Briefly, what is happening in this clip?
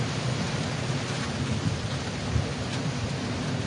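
Heavy thunderstorm rain pouring steadily as gusty wind tosses the trees.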